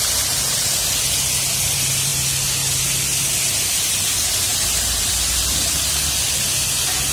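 Running water, a steady, even hiss with no breaks.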